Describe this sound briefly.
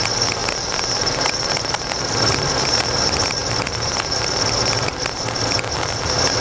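Car driving on a snow-covered road, heard from inside: steady tyre and road noise with a fine, continuous crackle of the tyres on packed snow, under a steady high-pitched hiss.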